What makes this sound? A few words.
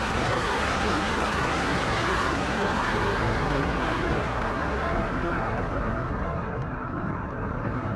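model aircraft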